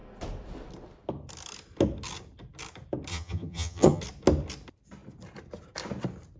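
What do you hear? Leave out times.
Irregular metallic clicks and clacks of a hand wrench working the negative battery terminal clamp loose on its post.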